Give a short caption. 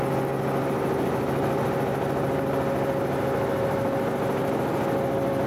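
Helicopter engine and rotor running steadily, heard from inside the cabin.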